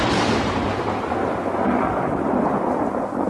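Film-soundtrack thunder: a thunderclap breaks just before, and its loud rolling rumble carries on and slowly fades, with a slight swell about halfway through.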